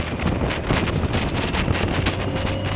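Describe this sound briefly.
2005 BMW K1200S inline-four engine running under way, its pitch rising and falling as the bike speeds up and slows, with wind noise buffeting the mounted camera's microphone.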